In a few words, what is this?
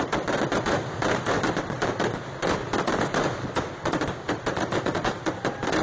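fireworks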